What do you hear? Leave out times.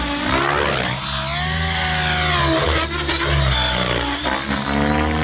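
Align T-Rex 700 DFC Dominator electric RC helicopter spooling up.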